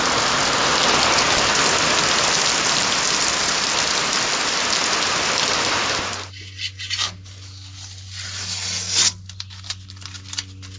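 Heavy rain pouring down on pavement and a vehicle, a loud, even hiss that cuts off about six seconds in. After that comes a quieter stretch with a steady low hum and a few light clicks and rustles.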